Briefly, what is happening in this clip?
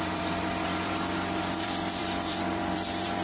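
A steady machine hum with a loud hiss over it, unchanging in pitch and level.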